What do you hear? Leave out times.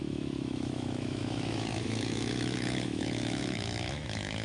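Pit bike engine pulling away in first gear, revving up and down repeatedly under load.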